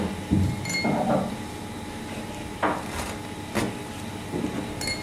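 A sharp clink, then a few light taps and two small glass clinks with a short ring, about a second in and near the end: toothpicks being taken from a small glass bowl.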